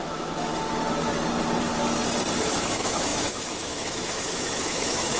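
HHO electrolysis reactor and water bubbler running, gas bubbling through with a steady rattling hiss that grows louder. The hiss is strongest about two and a half seconds in, dips briefly, then builds again.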